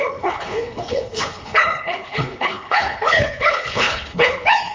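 Husky screaming and yelping in a rapid string of short, bending cries, about two or three a second, in vocal protest at being brushed out on the grooming table.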